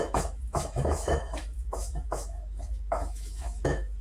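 A spoon scraping and knocking against the side of a stainless steel mixing bowl as flour is folded into thick cake batter. The strokes come quickly, two or three a second, then thin out to a couple of strikes near the end.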